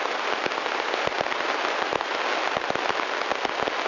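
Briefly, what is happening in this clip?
Crackling static from the airplane's nav radio in the headset audio, a dense hiss of clicks and pops with a thin steady high whine over it: the nav receiver's audio turned up to identify a VOR station by its Morse ident.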